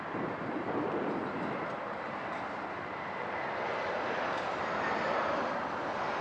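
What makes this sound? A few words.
jet engine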